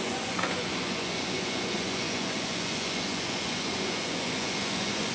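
Elevated subway train running along the track: a steady rushing noise, with one faint click about half a second in.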